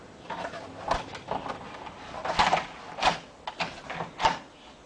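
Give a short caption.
Long vinyl siding panel clattering and flexing as it is lifted and fitted to the wall.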